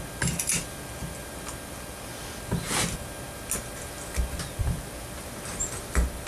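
Pliers twisting thin wire around a small metal twist-eye forming tool: scattered small clicks and light scrapes of metal on metal, several seconds apart.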